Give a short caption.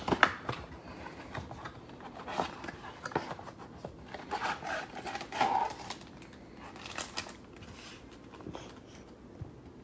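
Cardboard trading-card box being torn open and its cellophane-wrapped packs pulled out: tearing, crinkling and scraping.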